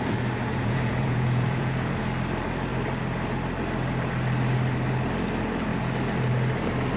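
Nissan Patrol's engine running with a steady low hum, heard from inside the cabin as the 4x4 drives slowly through floodwater covering the road, with a rough wash of water and tyre noise underneath.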